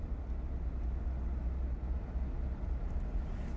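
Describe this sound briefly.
Steady engine and road rumble inside the cabin of a moving manual car, deep and even throughout.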